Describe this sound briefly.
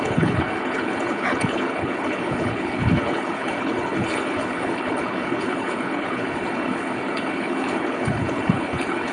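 Eating by hand from a steel plate of rice and egg curry: scattered short chewing and wet mixing sounds over a steady rushing background noise.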